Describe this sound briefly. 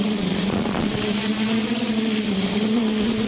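Multirotor's SunnySky 2212 980kv brushless motors spinning 10x5 propellers in a hover.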